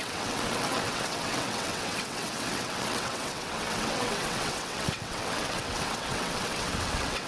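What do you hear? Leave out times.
Summer storm rain falling steadily on garden trees and plants, a dense even hiss, with a few short low rumbles.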